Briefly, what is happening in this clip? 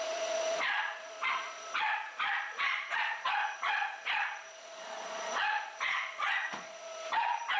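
A small dog barking rapidly and repeatedly at a running vacuum cleaner, whose steady whine carries on underneath.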